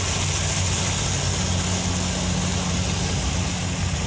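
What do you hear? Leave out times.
Several JAKKS Pacific PowerTrains battery toy locomotives running together on plastic track: a steady whir of small electric motors with the wheels running over the track.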